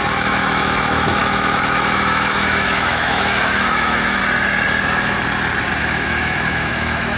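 Engine of concrete-pouring machinery running steadily with an even low throb, with a brief high hiss about two and a half seconds in.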